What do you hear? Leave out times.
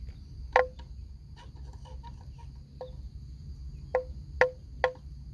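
Water buffalo cropping grass.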